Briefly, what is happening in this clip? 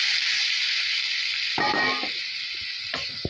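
Water poured into a hot wok of spices frying in oil sizzles loudly, the hiss slowly dying away as the pan cools.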